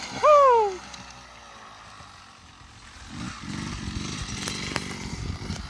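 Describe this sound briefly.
A 1993 Yamaha YZ250's two-stroke single-cylinder engine revving as the dirt bike is ridden.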